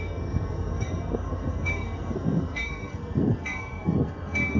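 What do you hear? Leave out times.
Two Lake State Railway EMD SD40-2 diesel locomotives approaching: a steady engine rumble with a whine that slowly rises and falls.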